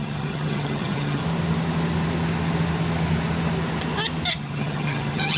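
Indian ringneck parakeet calling: a brief squawk at the start, two short harsh squawks a little after three and a half seconds in, and a quick warbling chatter near the end. A steady low hum runs underneath.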